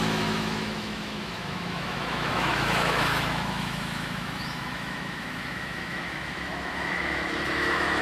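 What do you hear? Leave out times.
Motor vehicles passing one after another, each swelling and fading.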